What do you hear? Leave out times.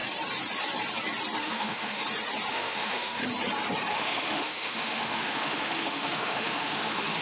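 Large sawmill band saw cutting lengthwise through a big bengkirai hardwood log: a steady machine hum under the hiss of the blade in the wood.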